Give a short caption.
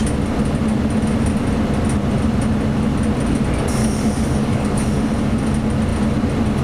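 ČD class 842 diesel railcar heard from its cab while under way: a steady engine drone with wheel-on-rail rumble.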